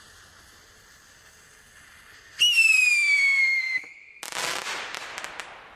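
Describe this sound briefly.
Sky Scream whistle rockets flying.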